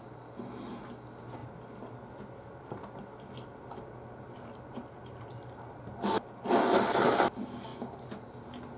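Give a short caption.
A person eating ramen.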